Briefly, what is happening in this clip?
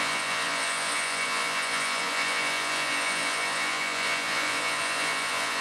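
Circa-1948 Gorton 8-1/2D vertical milling machine running.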